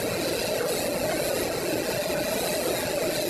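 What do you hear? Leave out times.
Large belt-driven band saw running steadily, a constant hum with a high hiss, and a few sharp clicks along the way.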